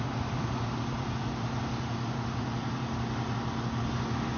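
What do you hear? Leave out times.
An old self-propelled combine harvester, over 50 years old, running steadily while it cuts and threshes wheat: a constant engine hum over the broad noise of the working machinery.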